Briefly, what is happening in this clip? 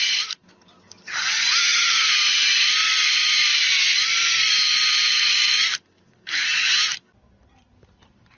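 Cordless drill running in several long stretches, a steady motor whine with a hiss over it as it spins a small metal lighter part against 3000-grit sandpaper; the whine's pitch dips and wavers in the later stretches.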